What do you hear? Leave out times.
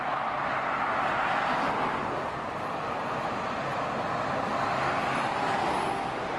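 Steady motorway traffic: tyre noise and engines of lorries and cars passing below, swelling and easing as vehicles go by.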